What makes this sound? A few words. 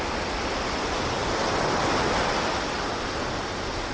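ocean waves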